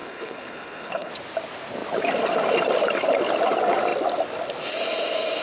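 Scuba diver's regulator breathing underwater: exhaled bubbles gurgle from about one and a half seconds in, then a steady hissing inhale through the regulator starts about four and a half seconds in.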